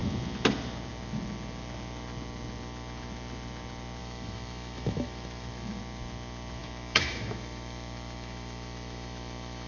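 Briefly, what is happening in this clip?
Steady electrical mains hum on the church sound system.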